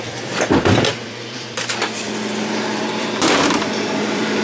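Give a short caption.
A door being opened and shut.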